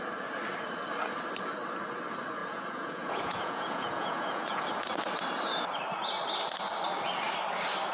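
Gas camp stove burners hissing steadily under a pan of heating water, with scattered sharp clicks and some faint high chirps in the second half.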